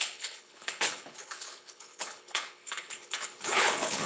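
Zipper slider of a soft-sided suitcase being pulled along the main zipper to re-mesh teeth that were split apart with a ballpoint pen, resealing the case. It sounds as a string of short rasps and clicks, with a longer zip just before the end.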